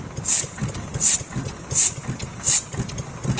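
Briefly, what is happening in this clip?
Vintage stationary engines running.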